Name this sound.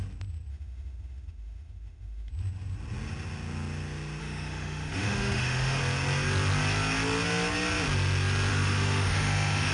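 drag car engine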